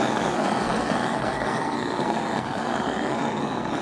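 Handheld gas torch burning with a steady hiss as its flame is passed over wet poured acrylic paint, heating the surface to make the cells pop up.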